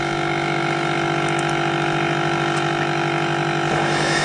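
Small electric motor humming steadily, with a single sharp click near the end.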